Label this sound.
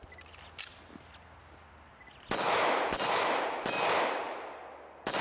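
pistol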